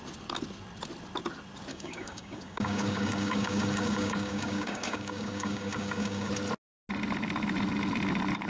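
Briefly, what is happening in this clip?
A few sharp metallic clicks and taps as the work is adjusted in a lathe's four-jaw chuck.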